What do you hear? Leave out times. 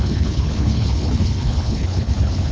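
Double-stack container cars of a CSX freight train rolling past on the rails.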